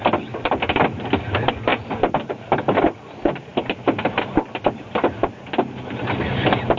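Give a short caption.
Hailstones hitting the roof and windscreen of a moving car, heard inside the cabin.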